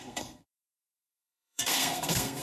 Sound effects > Objects / House appliances
DOORAppl-Samsung Galaxy Smartphone, CU Breville Smart Oven Pro Door, Open, Close Nicholas Judy TDC
A Breville Smart Oven Pro door opening and closing. Recorded at Target.
open, oven, Phone-recording, smart-oven, foley, door, close